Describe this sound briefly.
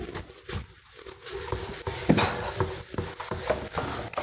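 Irregular taps, clicks and rustles of handling noise, scattered through the pause, over a faint steady hum.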